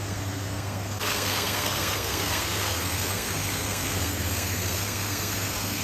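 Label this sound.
running water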